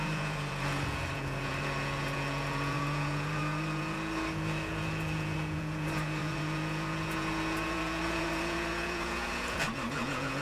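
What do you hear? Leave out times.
Porsche 997.1 GT3 Cup's flat-six engine at race pace, heard from inside the cockpit.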